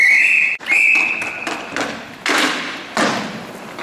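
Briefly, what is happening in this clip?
Referee's whistle blown in two quick blasts, one straight after the other, with sharp knocks of hockey sticks and puck on the floor and boards before and after.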